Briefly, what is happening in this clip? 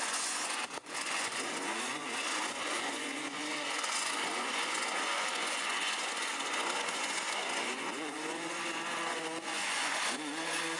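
Several motoball motorcycles' engines running and revving as the riders fight for the ball.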